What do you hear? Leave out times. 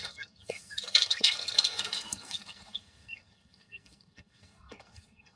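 Grey francolins scratching and dust-bathing in dry, clumpy soil: scattered small ticks and rustles of dirt.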